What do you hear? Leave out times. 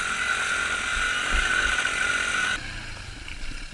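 Pit bike engine running as the bike is ridden over a leaf-covered forest trail, with a few sharp knocks and clatter from bumps.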